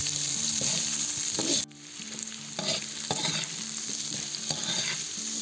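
Carrot sticks sizzling in hot oil in a cast-iron kazan while a metal skimmer spoon stirs and scrapes them. The sizzle is loud, drops abruptly about one and a half seconds in, then carries on quieter with a few scrapes of the spoon.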